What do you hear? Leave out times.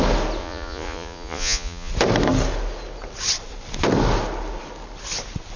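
A large wooden mallet striking timber beams of a hanok frame.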